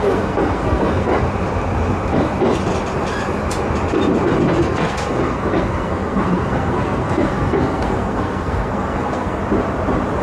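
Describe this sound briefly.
E235-series electric commuter train running, heard from inside the front car: steady rolling noise with clickety-clack from the wheels over rail joints and points.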